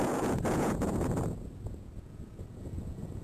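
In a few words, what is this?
wind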